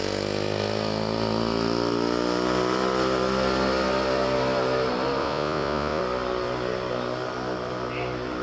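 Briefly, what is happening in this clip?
Small engine of a Piaggio Ape three-wheeler running close by.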